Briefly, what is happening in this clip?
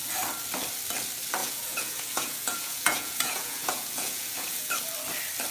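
Chopped onions sizzling in hot oil in a metal kadai while a metal spatula stirs and scrapes them, knocking the pan in irregular strokes. Some knocks leave the pan ringing briefly.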